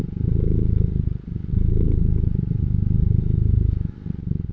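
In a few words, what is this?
cat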